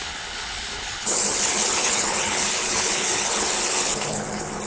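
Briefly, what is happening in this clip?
Giant freshwater prawns and potatoes sizzling in oil and spice paste in a frying pan as they are stirred in: a steady frying hiss.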